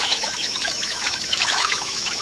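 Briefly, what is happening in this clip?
A steady, high insect chorus of crickets or similar insects.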